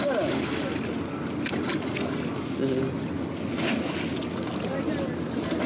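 Steady outdoor wind and river-water noise, with a brief click about 1.5 seconds in.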